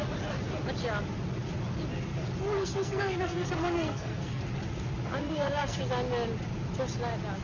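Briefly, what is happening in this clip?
Airliner cabin noise: a steady low hum.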